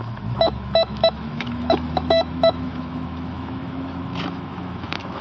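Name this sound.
metal detector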